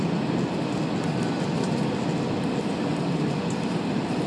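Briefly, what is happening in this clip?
Steady cabin noise of an Airbus A320 on approach, heard from a window seat by the wing: an even roar of engines and airflow with a faint steady hum.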